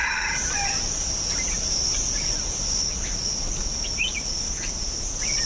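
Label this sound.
rooster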